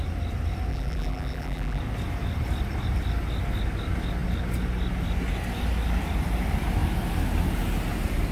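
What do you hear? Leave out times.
Road traffic: a steady low rumble.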